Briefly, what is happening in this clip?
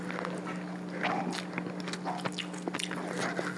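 Close-miked mouth sounds of eating duck curry and rice by hand: wet chewing, biting and lip smacks in a steady stream of small clicks, over a steady low hum.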